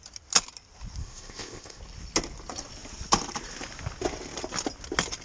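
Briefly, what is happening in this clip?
Metal climbing gear on a harness, carabiners and quickdraws, clinking and jangling irregularly as the climber moves, with a number of sharper single clacks scattered through it.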